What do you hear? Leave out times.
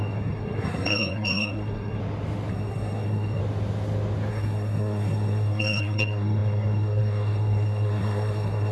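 Handheld Meterk EMF meter giving short, high double beeps.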